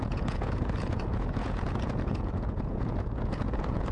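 Mountain bike rolling along a rough dirt trail: a steady rumble of wind and tyres on the bike-mounted camera's microphone, with frequent small clicks and rattles from the bike over the bumps.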